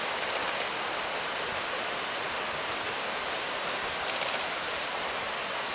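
Steady rushing noise with no clear pitch. Two brief bursts of rapid, high-pitched ticking come through it, about half a second in and again about four seconds in.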